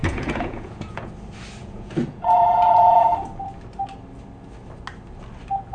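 Telephone ringing: one two-tone ring lasting about a second, starting about two and a half seconds in, followed by a few short beeps and some faint clicks.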